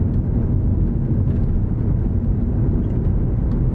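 Steady engine and road noise of a moving car, a constant low rumble.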